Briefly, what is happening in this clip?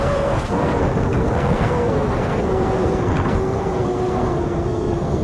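FPV quadcopter's Emax 2207 2400 Kv brushless motors and propellers whining in flight, recorded by the onboard camera. The pitch rises and falls with the throttle, over a low rumble of wind on the microphone.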